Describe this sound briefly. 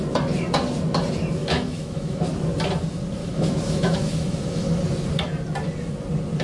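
Metal spatula scraping and knocking against a wok as food is stir-fried and sizzles, over a steady low hum.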